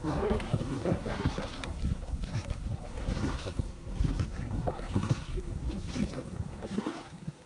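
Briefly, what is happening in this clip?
A hooked fish splashing and thrashing at the surface close to the boat as it is reeled in, in irregular splashes.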